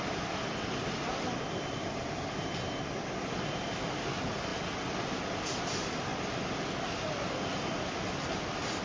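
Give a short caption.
Automatic facial tissue log saw machine running, a loud, steady, even mechanical noise, with a few brief sharp high sounds breaking through now and then.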